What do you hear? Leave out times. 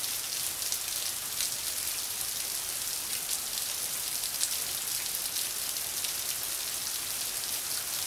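Heavy thunderstorm rain falling steadily on pavement and parked cars: a dense, even hiss full of small drop ticks.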